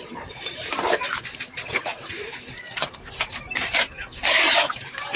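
Metal ladle stirring thick tomato spaghetti sauce in a large aluminium wok, with scattered clicks against the pan. It gives a louder scrape about four and a half seconds in and another just before the end.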